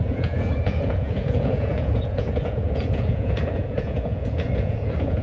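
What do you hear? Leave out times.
Train running along the track: a steady low rumble with the clatter of wheels over the rails.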